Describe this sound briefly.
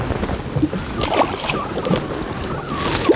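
Water splashing and lapping against the side of a small aluminium boat as a large lake trout is pulled up to the surface alongside, in short irregular splashes.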